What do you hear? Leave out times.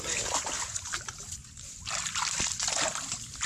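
Footsteps wading through shallow water and mud among mangrove roots.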